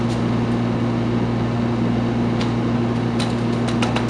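Steady low room hum, with a few faint clicks early and a quick run of small plastic clicks and creaks near the end as a syringe plunger is pressed to force liquid through a syringe filter.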